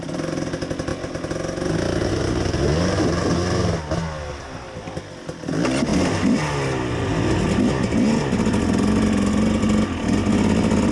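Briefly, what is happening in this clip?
Two-stroke KTM enduro motorcycle engine revving up and down in short bursts as it climbs a rocky gully at low speed.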